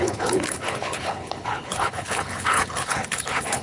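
A German Shorthaired Pointer panting in short, irregular breaths while tugging on a rope toy, with scattered small scuffs and clicks.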